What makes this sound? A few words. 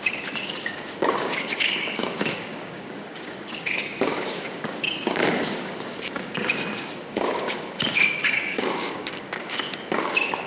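tennis rally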